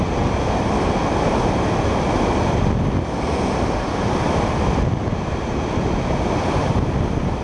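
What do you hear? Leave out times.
Wind buffeting a helmet-mounted camera's microphone while skiing downhill, a loud, steady, low rushing, mixed with the hiss of skis sliding on packed snow.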